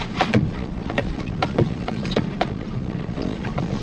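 Pickup truck cab while driving slowly over rough lake ice: a steady low engine and road hum with irregular sharp clicks and knocks, about eight of them, as the truck jolts along.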